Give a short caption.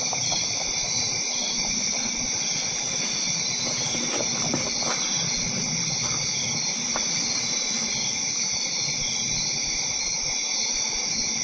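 Insect chorus: several insects trilling steadily together at different high pitches, the highest one pulsing evenly, with no break.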